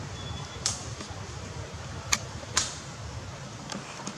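Outdoor ambience: a steady low rumble with a few sharp clicks and ticks over it, the loudest two about half a second apart near the middle.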